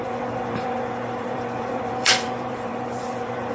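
A single sharp plastic click about two seconds in, from a makeup compact being snapped open, over a faint steady hum.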